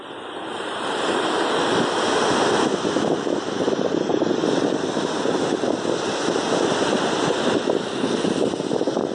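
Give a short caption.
Small waves breaking and washing up a sandy beach, a steady surf wash with wind buffeting the microphone.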